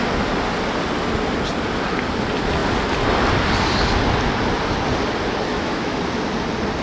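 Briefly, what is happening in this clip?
Steady rush of river water running through a riffle, with wind buffeting the microphone as a low, uneven rumble.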